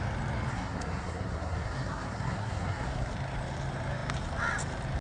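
Steady low rumble and hiss of open-air ambience, with wind or distant traffic in it and a brief dropout just before the end.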